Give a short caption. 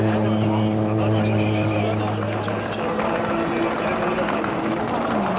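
Rally car engines revving hard through tight circuit corners, the pitch climbing and falling with each gear change and lift.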